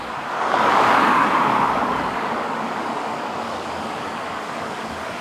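A passing train's rushing rumble swells about a second in and then slowly dies away as the train recedes.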